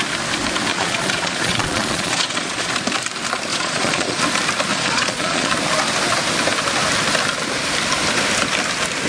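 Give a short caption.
Crunching and crackling of gravel under the plastic wheels of children's John Deere pedal tractors and small feet, over the steady rush of a large cascading fountain.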